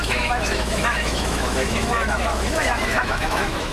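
Steady low drone of a vehicle engine and road noise heard from inside the cabin, under people talking in Vietnamese. The deepest part of the drone drops away about three seconds in.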